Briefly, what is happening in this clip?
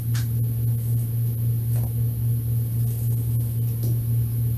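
A steady low-pitched hum, with a few faint ticks.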